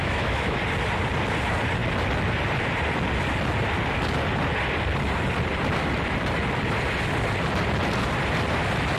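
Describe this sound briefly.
Locomotive-hauled passenger train running at speed, heard from an open window: a steady rush of wind on the microphone over the rumble of wheels on the rails.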